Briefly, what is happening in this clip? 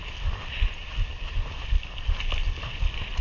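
Mountain bike being ridden over a cross-country dirt trail: a constant low rumble with many small rattles and clicks as the bike jolts over the ground.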